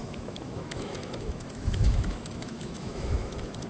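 Laptop keyboard typing: a faint, irregular run of light key clicks as terminal commands are entered.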